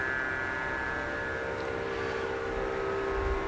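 A faint, steady drone of several held tones, with a low hum beneath.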